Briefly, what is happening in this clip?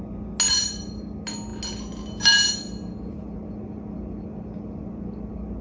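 A metal spoon clinking on a ceramic tile floor as an African grey parrot picks it up, taps and drops it: about a dozen irregular clinks, each ringing briefly.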